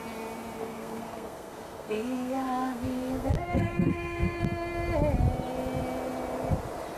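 A woman singing unaccompanied in long, held notes that step from pitch to pitch, with a few low thumps in the middle.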